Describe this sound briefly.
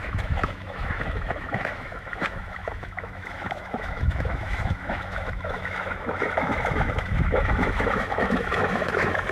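A Doberman pawing and splashing in shallow water.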